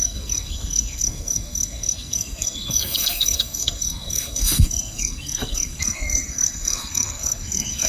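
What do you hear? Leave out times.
Crickets chirping in a fast, even pulsing rhythm, faint, with scattered short bird chirps and a low wind rumble.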